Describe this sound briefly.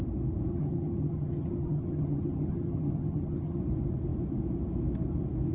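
Boeing 737-800 airliner's steady low rumble of engine and airframe noise, even throughout with no changes.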